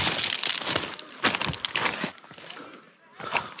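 Irregular crunching and scraping of footsteps on loose rock and scree close to the microphone. It is dense for about two seconds, then dies down.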